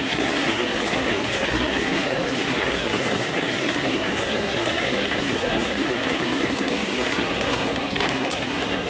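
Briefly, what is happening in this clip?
Steady crackling noise of a bicycle in motion, its tyres rolling over the path surface.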